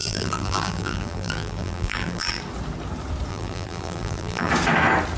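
Cooking utensil knocking a few times against a frying pan, then a louder scraping stir near the end.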